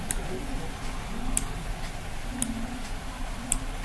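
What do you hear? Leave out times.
Computer mouse clicking.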